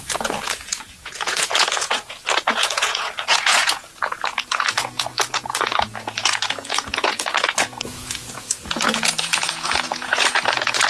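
The plastic-foil bag of a Hot & Cook self-heating meal crinkling and rustling in bursts, with short pauses, as it is handled and opened and its inner pouches are pulled out.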